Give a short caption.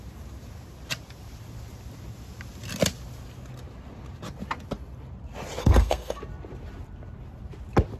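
Hot casting sand poured from a steel flask into a galvanized metal bucket, shaking out a freshly poured aluminium lost foam casting: a steady hiss of running sand with scattered clanks and knocks of the metal containers.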